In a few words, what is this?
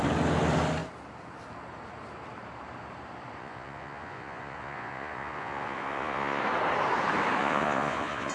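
crossing bell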